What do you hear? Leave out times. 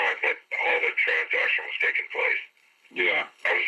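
A man talking: only speech, with short pauses.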